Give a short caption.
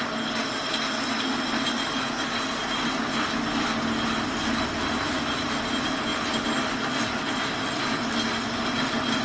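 Geared bench lathe running steadily while turning down a steel bar, its head gearing giving a constant whine of several steady high tones over a continuous metallic running noise.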